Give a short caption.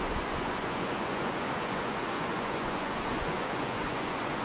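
Shallow river rapids rushing over rocks: a steady, even rush of water.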